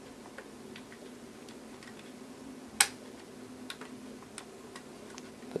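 A single sharp click of the Moskva 5 folding camera's leaf shutter firing as the body-mounted shutter release is pressed, about halfway through. Faint small handling ticks come before and after it.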